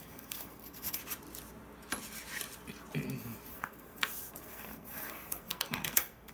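A bone folder rubbing and scraping along paper folded over a cardboard cover, creasing it down, with irregular scrapes and taps from handling the paper and board. A sharper tap about two-thirds of the way through.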